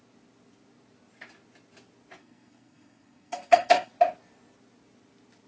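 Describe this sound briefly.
Kitchen utensils and dishes being handled on a counter.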